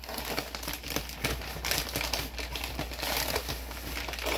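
Brown paper mailer crinkling and rustling in a steady run of small crackles as a book is pulled out of it.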